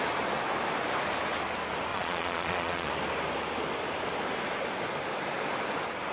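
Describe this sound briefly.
Ocean surf breaking on a rocky shore: a continuous wash of waves that slowly swells and ebbs.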